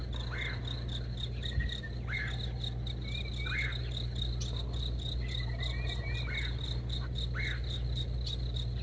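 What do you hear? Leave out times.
A steady, high insect trill runs throughout, with short bird call notes scattered across it, over a low steady hum.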